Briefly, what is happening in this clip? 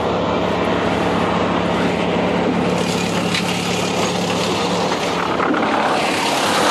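Towable wood chipper running at speed, its engine drone steady.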